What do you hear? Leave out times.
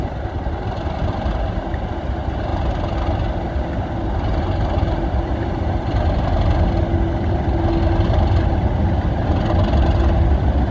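Class 37 diesel locomotive's English Electric V12 engine running as it slowly pulls a test train away along the platform, with a steady low rumble that grows a little louder as it draws nearer.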